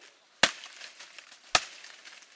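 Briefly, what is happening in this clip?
Chopping with a blade on wood.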